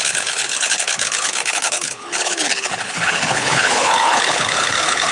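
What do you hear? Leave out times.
Rapid rattling clatter from hand-held carnival noisemakers.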